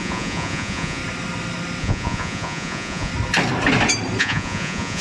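Forging-shop machinery running with a steady hum. About three and a half seconds in comes a second or so of metallic clattering, typical of hot forgings tumbling into a steel bin.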